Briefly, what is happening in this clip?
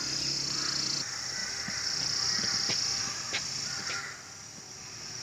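A steady, high-pitched chorus of insects buzzing in a pine forest.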